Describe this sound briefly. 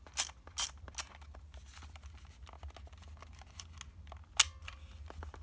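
Hanimex 35ES compact 35 mm film camera being worked by hand: sharp plastic clicks and snaps from its controls and sliding lens cover, in irregular groups.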